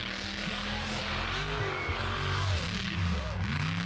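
A big off-road vehicle's engine revving up and down hard several times over a loud rushing noise.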